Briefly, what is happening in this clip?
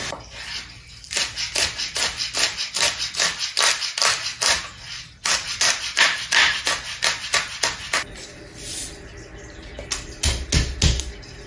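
Kitchen prep on a wooden cutting board.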